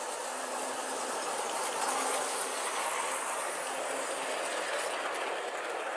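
Bachmann G-scale 2-4-2 Lyn model locomotive running past with its train of log cars and a caboose: a steady mechanical whirr of the motor and gears with wheels rolling and clicking on brass track, loudest a little over one and a half seconds in as the locomotive goes by.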